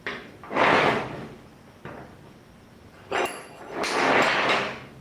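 Steel rods and a homemade mechanical finger being handled on a steel welding table: light knocks and two longer scrapes of steel on steel, about half a second in and again near the end, with one sharp clink that rings briefly about three seconds in.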